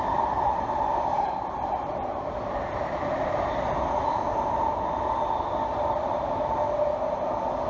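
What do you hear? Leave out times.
London Underground Jubilee line 1996 Stock train running through a tunnel, heard inside the carriage: the steady noise of wheels on rail, with wavering high tones in it.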